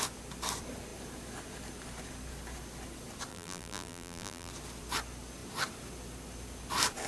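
Staedtler 0.3 mm pigment liner scratching across sketchbook paper in short, separate strokes, the loudest a little after six and a half seconds in.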